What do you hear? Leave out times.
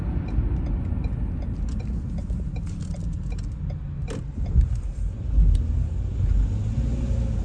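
A car driving along city streets: a steady low rumble of engine and tyre road noise.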